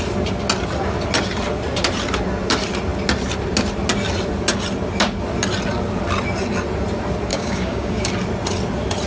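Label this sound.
griddle scraper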